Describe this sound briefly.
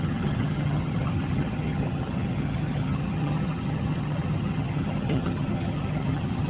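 Steel spatula and steel kitchen utensils clinking and tapping against an iron tawa and steel containers, a handful of separate sharp clinks, over a steady low rumble.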